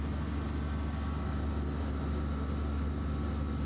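Commercial refrigeration condensing unit running steadily: a loud, even hum from the compressor and condenser fan as the system is pumped down, the compressor drawing the liquid line's refrigerant into the suction side.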